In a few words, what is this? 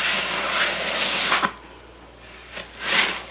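trowel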